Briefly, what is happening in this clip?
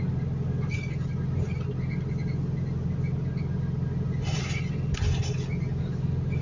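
Inside a New Routemaster diesel-electric hybrid double-decker bus under way: a steady low drone of drivetrain and road noise.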